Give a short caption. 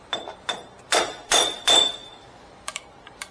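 Sharp metal-on-metal clanks with a ringing tone as a steel tool strikes the wheel hub and bearing assembly to work it loose from the knuckle.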